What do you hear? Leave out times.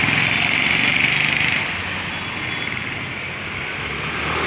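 Street traffic.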